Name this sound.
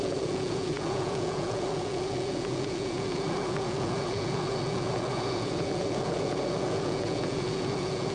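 rocket engine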